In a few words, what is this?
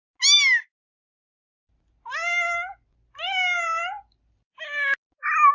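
cat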